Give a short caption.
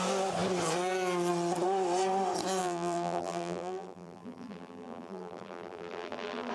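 Rally cars driven flat out on a tarmac special stage, engines at high revs, the pitch climbing under acceleration and dropping at each gear change or lift for a corner. Several passes follow one another.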